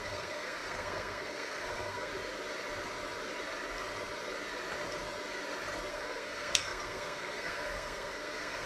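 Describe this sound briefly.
Electric hand mixer running steadily, its beaters working flour and water into a dough in a stainless steel bowl.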